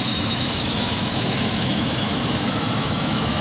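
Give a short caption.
Twin-turbine ambulance helicopter running up on the ground before take-off. A turbine whine rises slowly in pitch as the sound grows steadily louder.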